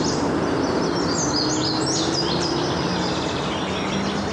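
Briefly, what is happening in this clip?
Outdoor birdsong: several birds chirping and singing in short, scattered phrases over a steady background hiss.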